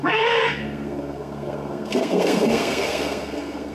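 A boy's short squawk imitating a penguin, followed about two seconds later by a splash as he dives into a swimming pool.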